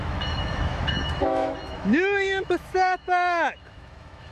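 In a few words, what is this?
train horn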